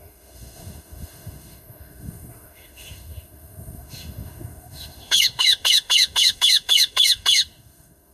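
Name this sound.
parakeet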